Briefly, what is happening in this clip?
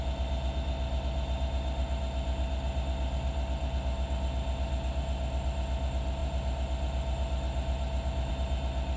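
EMD 710 two-stroke diesel engine of a BNSF SD70ACe locomotive running steadily after a cold start.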